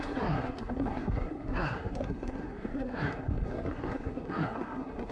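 Enduro mountain bike riding over a loose, rocky trail: tyres crunching on stones and the bike rattling and knocking over the bumps without a break.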